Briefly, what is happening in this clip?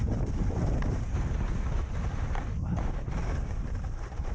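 Wind buffeting the microphone of a skier's action camera during a downhill run, a loud, steady low rumble, with the skis sliding over the snow underneath.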